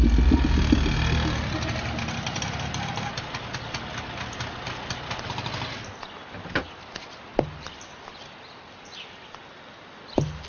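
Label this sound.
engine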